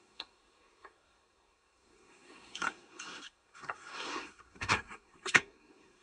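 A plastic model locomotive being handled and its body shell pulled off the chassis: a few faint clicks, then scattered sharp plastic clicks and soft rustling, the sharpest about two and a half and four and a half seconds in.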